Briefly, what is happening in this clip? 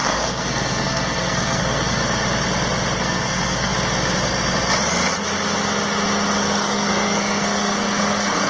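Case 2670 tractor's 8.3 L six-cylinder diesel engine running at idle.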